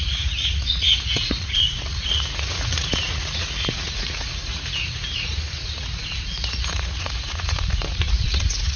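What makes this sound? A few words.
birds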